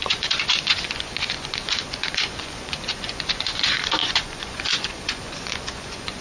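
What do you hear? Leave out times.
Hard plastic pieces of a 3D-printed twisty puzzle clicking and clacking as its layers are turned by hand, in irregular clusters of sharp clicks.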